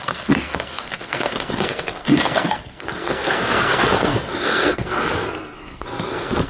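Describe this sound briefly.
Large cardboard box being handled and shifted.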